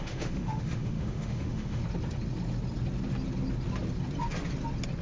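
Four-wheel-drive vehicle driving on a rough dirt forest road: a steady low engine and tyre rumble, with scattered knocks and rattles over the bumps.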